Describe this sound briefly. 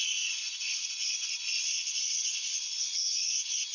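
Central Machinery 10x18 mini wood lathe running with a steady thin whine while a hand-held turning chisel cuts the spinning wooden spindle, a continuous hissing scrape of shavings.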